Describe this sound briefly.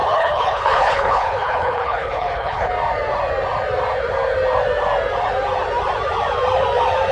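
Several sirens wailing at once, their pitches rising and falling out of step with each other.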